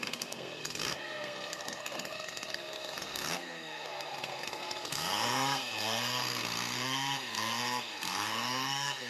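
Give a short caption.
Stihl MS 070 two-stroke chainsaw ripping lengthwise through a jackfruit log.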